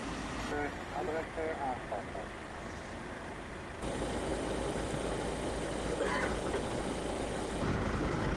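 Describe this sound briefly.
Outdoor sound at a road-accident scene in short cut-together shots.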